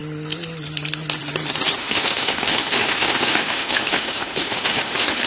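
A low, held moan from a man's voice for about a second and a half, then a dense, rapid crackling and rustling like dry leaves and twigs being shaken or snapped.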